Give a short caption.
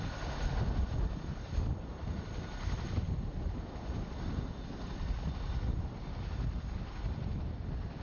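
CH-47 Chinook tandem-rotor helicopter taxiing with both rotors turning and its twin turboshaft engines running: a steady, deep, uneven rotor rumble with a thin high turbine whine over it.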